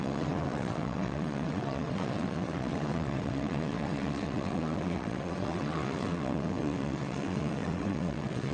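Emerald-class catamaran ferry's engines rumbling steadily and its propellers churning the water as it manoeuvres alongside the wharf to berth.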